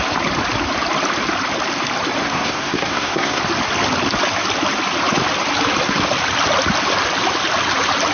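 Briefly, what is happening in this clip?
Water pouring from a spout and running along a stone channel.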